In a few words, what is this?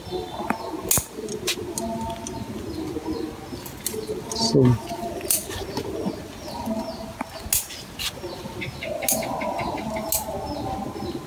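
clicks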